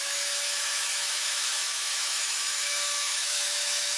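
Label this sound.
angle grinder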